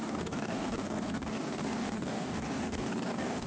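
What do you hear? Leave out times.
Motorcycle engine running at road speed, heard from a camera mounted on the bike, with wind rushing over the microphone. The engine note rises and falls gently with small changes of speed, and the whole recording is very loud.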